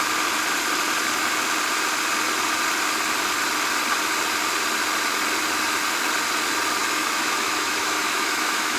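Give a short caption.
Food processor motor running steadily with a constant whine while it whips eggs and a slow drizzle of oil into mayonnaise.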